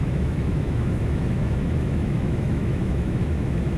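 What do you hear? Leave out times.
Steady low rumble of an airliner's jet engines and rushing air, heard inside the passenger cabin as the plane climbs out after takeoff.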